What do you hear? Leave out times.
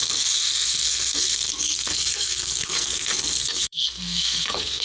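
Carrots, green beans and peppers sizzling in hot oil in a wok as they are stir-fried, with scattered clicks of a spatula against the pan.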